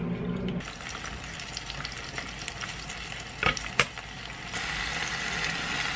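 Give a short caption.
Cooking sounds.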